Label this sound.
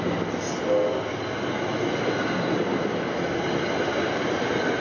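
passenger train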